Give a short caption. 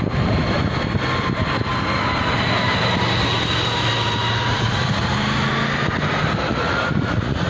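Wind and road noise from a bicycle being ridden along a road in a large group.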